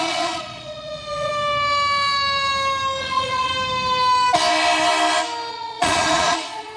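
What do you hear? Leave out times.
Fire truck siren winding slowly down in pitch.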